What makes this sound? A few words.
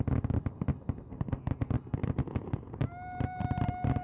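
fireworks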